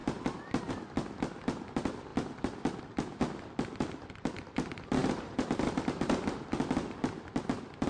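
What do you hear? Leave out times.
Fireworks starmine.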